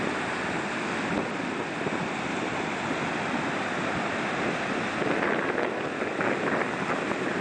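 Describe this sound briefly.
Ocean surf washing over rocky tide pools at low tide: a steady rush of water.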